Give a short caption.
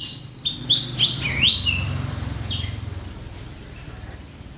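A blacksang, a hybrid finch bred from a blackthroat and a sanger, singing in loud, high phrases of rapid trills and fast repeated down-slurred notes.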